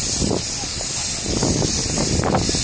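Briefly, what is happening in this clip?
Wind blowing across the microphone in irregular gusts over a steady hiss.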